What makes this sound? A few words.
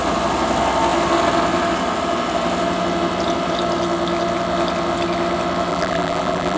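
espresso machine pump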